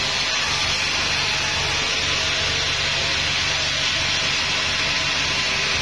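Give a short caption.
Vertical band sawmill running and ripping wadang timber lengthwise: a steady, unbroken noise of the band blade cutting through the wood, with the machine's low hum beneath.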